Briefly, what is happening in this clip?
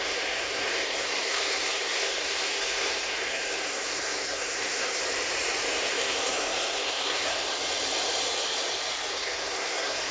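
RC model M41 Bulldog tank driving: its gear motors and tracks make a steady grinding rasp.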